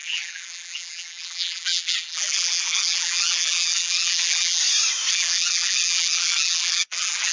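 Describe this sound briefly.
Birdsong of whistled phrases.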